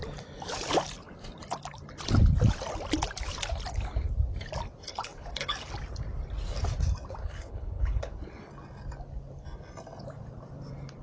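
Irregular small splashes and sloshing as a hooked white bass flaps at the water's surface while it is held and unhooked by hand, with brief handling knocks; the loudest splash comes about two seconds in. A steady low rumble runs underneath.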